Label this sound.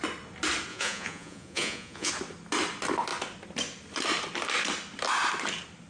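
tin toy car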